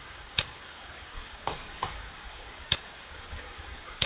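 Computer mouse clicking: three sharp clicks and two fainter ones, spaced irregularly about a second apart.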